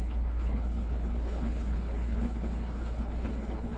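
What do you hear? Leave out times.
Hankyu 9300-series electric train heard from inside the car as it pulls away.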